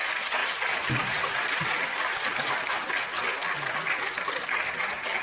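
Audience applauding, many hands clapping at a steady level.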